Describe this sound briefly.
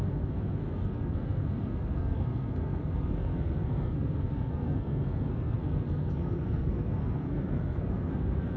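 Steady road noise of a car driving at speed: an even rumble of tyres and engine that does not change.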